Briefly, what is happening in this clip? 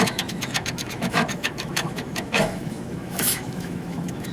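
Irregular small clicks, taps and rubbing as a handbrake cable and its fittings are handled and pushed into place against a metal bracket under a car, in scattered clusters.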